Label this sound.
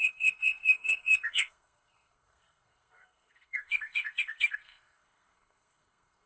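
bird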